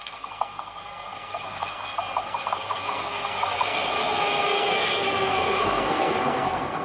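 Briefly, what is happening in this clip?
A Vossloh Euro 4000 diesel locomotive running light approaches and passes.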